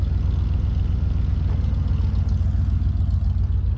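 Ford F-150's 5.0-litre V8 idling steadily through Cherry Bomb exhausts, a low, even exhaust rumble heard close to the tailpipe.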